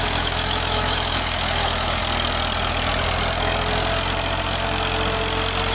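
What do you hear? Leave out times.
Massey Ferguson 240 tractor's three-cylinder diesel engine running steadily while it pulls a heavily loaded sugarcane trolley across a field.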